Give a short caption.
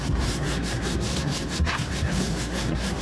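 Coarse seasoning being dispensed onto raw beef ribs.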